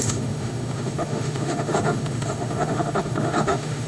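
Pen writing on paper: faint scratching of many short pen strokes as a word is written out.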